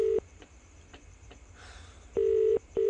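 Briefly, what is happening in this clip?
Telephone ringback tone of an outgoing call, heard from the phone's speaker.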